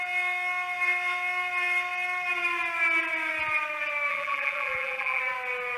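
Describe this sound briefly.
Civil defence warning siren holding a steady tone.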